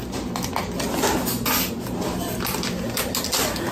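Plastic MRE pouch packaging crinkling and clicking as it is handled, a string of small irregular crackles with a slightly louder one near the end.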